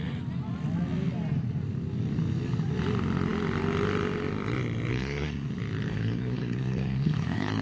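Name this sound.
motorcycle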